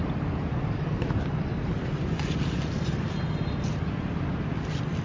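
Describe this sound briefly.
Steady rumble of street traffic.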